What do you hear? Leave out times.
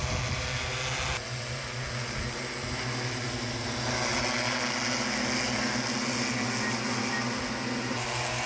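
Crop-spraying multirotor drone's propellers humming steadily as it flies. The hum shifts abruptly in pitch and loudness a few times.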